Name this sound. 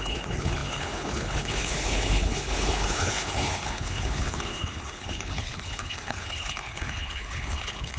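rain and vehicle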